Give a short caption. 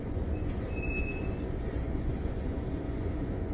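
Tsuen Wan Line M-Train electric metro train running, heard inside the passenger car as a steady rumble.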